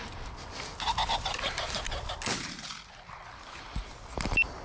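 A single shotgun shot: one sharp, loud report about two and a half seconds in, with a short echo. A second of rapid, flurried noise comes just before it, and a few weaker knocks follow near the end.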